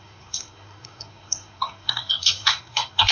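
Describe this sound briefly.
Typing on a computer keyboard.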